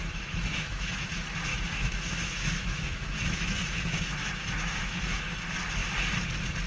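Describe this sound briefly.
Steady on-board riding noise from a motorcycle cruising along a road: engine drone mixed with wind rushing over the camera's microphone.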